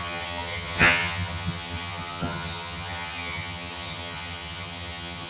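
Outdoor ambience with faint, high chirping bird calls. One sudden sharp noise about a second in fades within a fraction of a second.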